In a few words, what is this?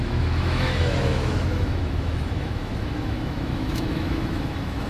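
street traffic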